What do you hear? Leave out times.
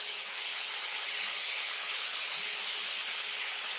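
Router spindle on a CNC machine running steadily while its bit cuts into cedar fence board, a constant, mostly high-pitched machining noise that holds unchanged throughout.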